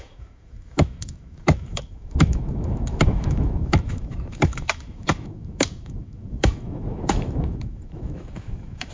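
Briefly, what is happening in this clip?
Axe chopping wood.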